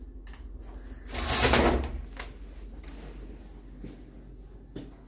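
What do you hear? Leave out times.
A hotel room cupboard door or drawer being slid open and shut.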